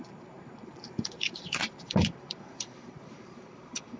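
A cardstock frame with clear plastic window sheeting stuck across it is handled and set down on the work mat: a run of small crackles and taps starting about a second in, with two sharper clicks and a dull knock about two seconds in.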